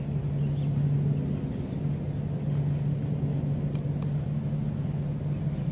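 A steady low hum carries on without a break. Faint, short high bird chirps are scattered over it, with a couple of faint ticks about three and a half seconds in.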